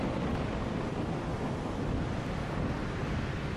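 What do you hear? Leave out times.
Thunderstorm: a low rumble of thunder.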